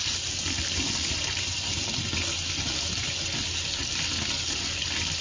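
Kitchen faucet running, its stream splashing over a carbon water filter cartridge held in the hand and into a stainless steel sink as the cartridge is rinsed.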